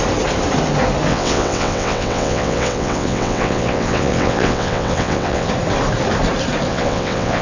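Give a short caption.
Busy railway-station ambience: a steady hum with many small clicks and knocks over it.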